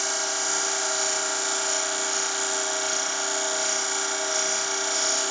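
Wood lathe running with a steady hum and hiss as a spindle gouge ground flat into a beading tool scrapes beads into the end of a spinning wooden spindle. The sound cuts off abruptly shortly before the end.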